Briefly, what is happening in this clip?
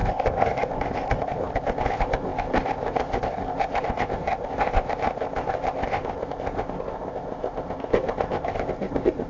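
JR West 521 series electric train running on the line, heard from inside: a steady rumble of wheels on rail with a continuous hum and frequent short clicks.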